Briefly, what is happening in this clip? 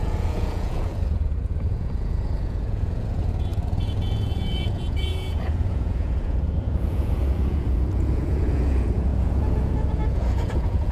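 Motorcycle engine running on the move, with a loud steady rumble of wind on the microphone.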